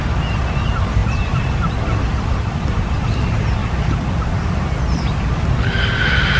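Outdoor shoreline ambience: a steady low rumble with faint, brief bird calls scattered through it, and a held higher tone for about a second near the end.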